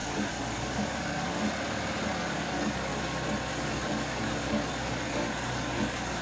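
Freshly rebuilt 1954 Volkswagen 36hp air-cooled flat-four engine running at a steady idle.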